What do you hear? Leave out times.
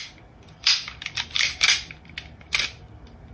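Airsoft Hi-Capa gas blowback pistol's slide and metal parts clacking as the slide is worked by hand on the frame during reassembly.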